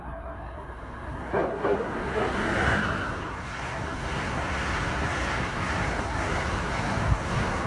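Amtrak train with Amfleet coaches passing through a station at speed: the horn sounds about one and a half seconds in as the locomotive nears, then a steady rush of wheels on rail as the coaches go by.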